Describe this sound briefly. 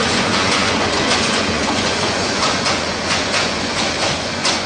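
Passenger coaches of an express train rolling past at speed: a steady loud rumble of steel wheels on rail, with rapid clickety-clack as the wheels cross the rail joints.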